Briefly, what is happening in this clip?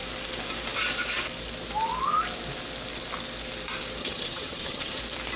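Sausage, zucchini and bread sizzling steadily on a flat steel griddle that has been switched off and is cooking on its leftover heat. Metal spatulas scrape and tap on the plate now and then as the zucchini slices are lifted onto the bread.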